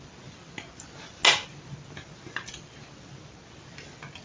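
Light plastic clicks and taps as AA cells are fitted into the battery slots of a small plastic Ni-Cd multicell charger, with one sharp click about one and a half seconds in and a few fainter ticks around it.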